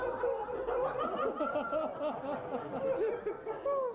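Audience laughing and chattering, many voices overlapping at once.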